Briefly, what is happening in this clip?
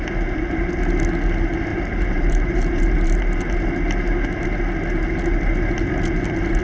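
Steady rumble of wind and tyre noise picked up by a camera mounted low on a moving bicycle.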